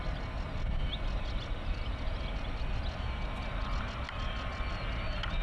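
Boeing 737-800's CFM56-7B turbofan engines at takeoff thrust, heard from a distance as a steady rumbling roar with faint high whine tones.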